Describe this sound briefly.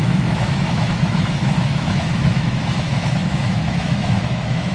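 Long freight train of a diesel locomotive and wagons rolling past, a steady low rumble that slowly fades as it moves away.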